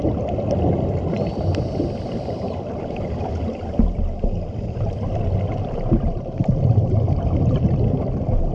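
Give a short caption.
Scuba diver breathing through a regulator.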